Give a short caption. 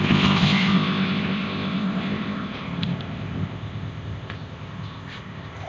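A motor vehicle passing on a wet street.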